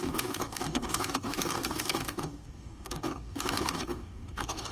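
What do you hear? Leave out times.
A 1964 Hermes Ambassador manual office typewriter being typed on: fast runs of key and typebar strikes clacking against the platen, broken by several short pauses.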